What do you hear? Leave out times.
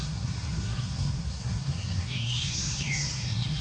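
Birds calling in the forest.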